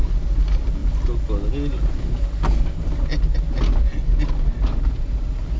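Car cabin noise while driving with the window open: a steady low rumble of engine and tyres, with several sharp knocks and rattles as the car goes over a rough unpaved road.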